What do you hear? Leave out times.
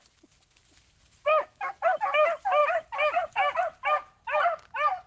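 A pack of beagles baying in rapid, overlapping cries as they run a rabbit's scent trail.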